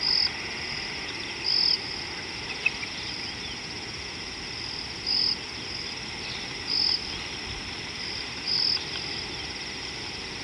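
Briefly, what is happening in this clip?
Insects calling.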